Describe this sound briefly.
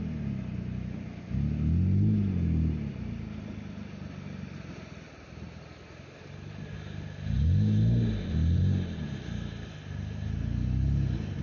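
Jeep engine revving up and easing off again and again as it crawls over uneven dirt and rock.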